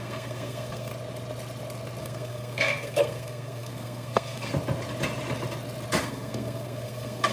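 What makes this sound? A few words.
pepper mill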